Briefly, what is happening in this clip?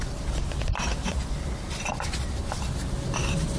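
Clay paving bricks knocking and clacking against one another as they are set by hand on a sand bed: a few sharp, scattered knocks over a faint low rumble.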